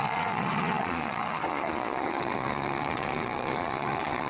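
Sonalika tractor's diesel engine running hard in a tractor tug-of-war. Its note drops away about a second in and picks up again at a different pitch a second later.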